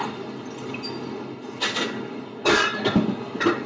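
A few knocks and clinks of bar tools and glassware being set down and picked up: a jigger, the Campari bottle and a glass jug, over steady room noise. The loudest knocks come a little past the middle.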